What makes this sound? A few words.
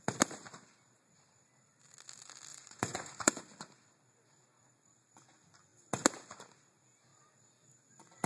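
fireworks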